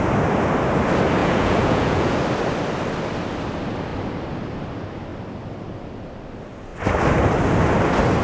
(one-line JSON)
{"title": "Kilkeel Beach 3", "description": "A little bit further away from the Ocean.", "latitude": "54.06", "longitude": "-6.00", "altitude": "7", "timezone": "Europe/London"}